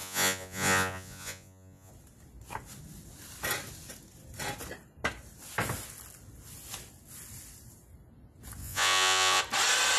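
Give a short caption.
A 2,500 lb electric winch on an engine hoist running under power.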